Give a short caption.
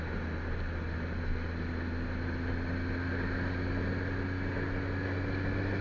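Kawasaki Z1000's inline-four engine running steadily at moderate road speed, heard from the rider's seat.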